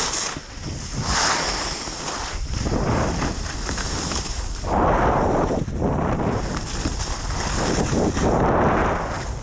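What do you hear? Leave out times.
Wind rushing over the microphone of a camera carried by a skier on a groomed run, with the hiss and scrape of skis on packed snow swelling and fading with each turn.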